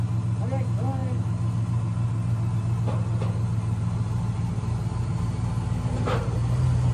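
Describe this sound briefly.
Car engine running steadily at idle, a low even hum with small shifts as the car is eased forward.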